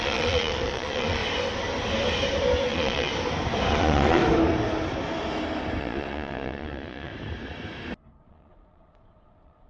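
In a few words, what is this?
train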